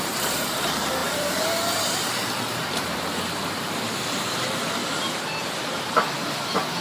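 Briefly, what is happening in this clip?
Steady road traffic noise at a level crossing just after a train has passed.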